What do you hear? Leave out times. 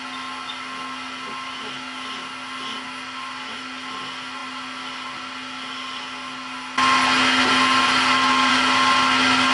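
Powermatic wood lathe running with a steady motor hum while a turning tool cuts a spinning PVC pipe fitting down to size.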